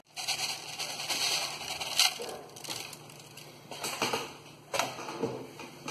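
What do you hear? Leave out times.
Granular bonsai substrate poured from a plastic scoop into a plastic pot.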